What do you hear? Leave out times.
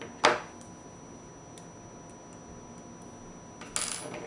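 Small metal parts knocking and clinking as they are handled and set down on a tabletop.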